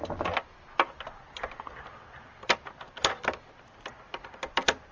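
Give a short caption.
Ratchet clicking in quick runs of strokes with short pauses, driving a socket on an extension to tighten the worm-gear hose clamp on a K&N cone air filter.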